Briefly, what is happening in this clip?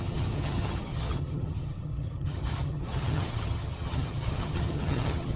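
Hurricane eyewall winds and driving rain lashing a vehicle, with heavy wind buffeting on the microphone.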